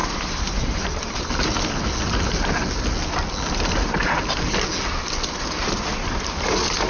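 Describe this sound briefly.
Specialized Stumpjumper Evo Pro mountain bike ridden along a dirt trail: tyres rolling on the ground, with the chain and frame clicking and rattling over bumps. Steady wind rumble on the camera's microphone runs under it.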